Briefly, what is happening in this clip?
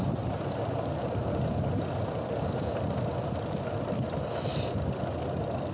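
Steady low rumble of a moving vehicle with wind noise on the microphone.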